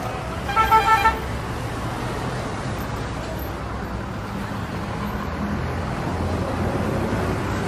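A car horn gives three quick toots about a second in, over the steady noise of street traffic and passing cars.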